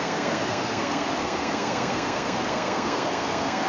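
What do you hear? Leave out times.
Steady, unbroken rush of whitewater rapids pouring over and between river boulders.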